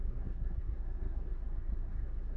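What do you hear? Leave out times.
Steady low rumble of background noise, even throughout, with no clicks or knocks.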